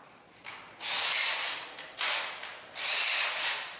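Cordless drill's keyless chuck being loosened and tightened to change bits: several short bursts of ratcheting noise, the longest about a second each, with no steady motor whine.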